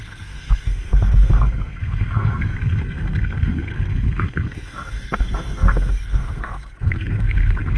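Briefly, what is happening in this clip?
Scuba diving sounds heard through an underwater camera.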